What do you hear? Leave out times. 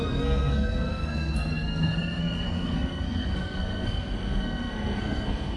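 Train running in the station, with a steady low hum and a whine of several tones.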